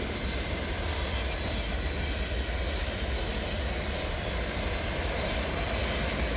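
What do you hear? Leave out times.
Hopper cars of a CSX gravel train rolling past at speed: a steady, loud noise of steel wheels on the rails that does not let up.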